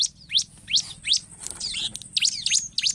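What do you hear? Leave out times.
Bar-winged prinia (ciblek) singing.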